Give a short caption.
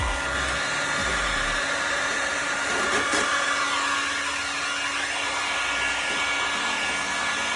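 Electric heat gun running steadily, warming a vinyl decal on a car hood.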